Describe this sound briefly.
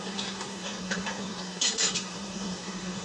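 Computer keyboard typing and mouse clicks.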